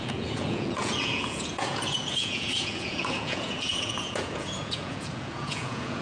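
Tennis rally on a hard court: rackets striking the ball and the ball bouncing, heard as a string of sharp pops spread over several seconds. The loudest pop comes about one and a half seconds in.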